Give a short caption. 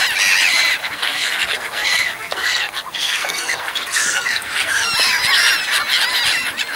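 A flock of black-headed gulls calling over the water.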